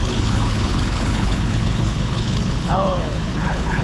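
A car engine running with a loud, steady low rumble, and a brief voice about two and a half seconds in.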